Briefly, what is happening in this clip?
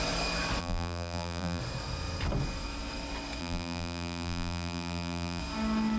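CNC vertical machining center's spindle spinning up with a rising whine that settles into a steady run.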